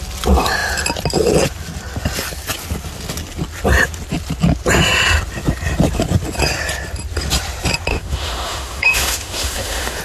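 Irregular scraping and knocking of stones and earth being worked loose by hand while digging out a stone pile, with a few louder knocks.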